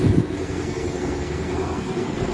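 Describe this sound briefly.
Forklift engine running steadily.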